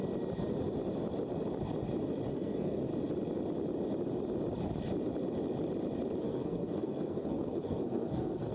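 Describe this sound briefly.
Motorcycle riding at road speed, heard from an onboard camera.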